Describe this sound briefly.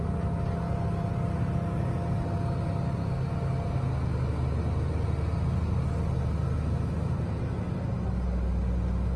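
Heavy diesel engines of a Hitachi crawler excavator and a bulldozer running steadily while the excavator works its bucket in mud, the low rumble swelling briefly a few times. A few sharp metal clanks stand out.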